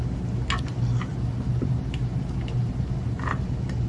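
A few light clicks and rustles of hands handling wires inside a metal microscope base, over a steady low background hum.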